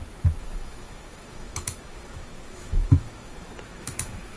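Computer mouse clicks: two quick double clicks about two seconds apart, with a few low thumps, the loudest about three seconds in.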